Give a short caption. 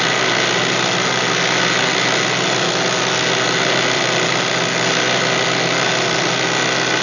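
Brushed 20-volt cordless impact driver hammering steadily under load as it drives a thick lag screw into wood through a 3/4-inch socket.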